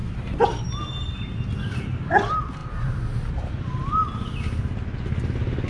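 Birds calling: two sharp cries that drop steeply in pitch, about two seconds apart, and several short rising-and-falling chirps, over a steady low hum.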